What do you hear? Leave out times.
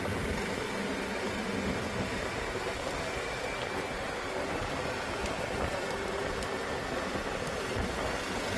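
Golf cart driving along a paved road.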